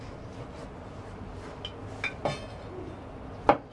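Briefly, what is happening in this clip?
Kitchen knife cutting fried tofu on a wooden cutting board: a few sharp knocks of the blade on the board.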